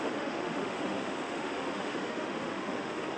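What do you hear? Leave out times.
Ocean surf washing in over a rocky shoreline: a steady rush of water noise with no distinct breaks.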